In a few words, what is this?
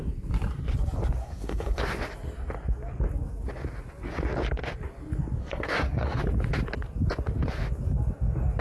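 wind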